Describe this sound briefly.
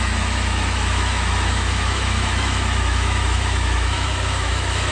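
Triumph Tiger 1050's inline three-cylinder engine idling steadily.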